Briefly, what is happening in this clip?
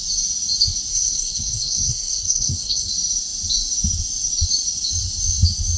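Night-time rainforest insect chorus: a steady high-pitched trilling with small repeating pulses in it, over irregular low rumbles and thumps.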